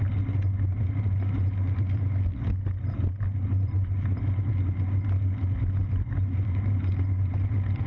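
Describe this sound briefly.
Steady loud low rumble of road vibration and wind picked up by a seat-post-mounted GoPro Hero 2 while cycling on wet streets.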